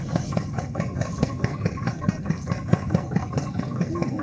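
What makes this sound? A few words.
engine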